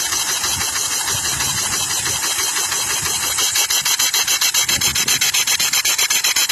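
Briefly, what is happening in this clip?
Small gasoline engine converted to run on steam, exhausting steam in rapid rhythmic hissing chuffs.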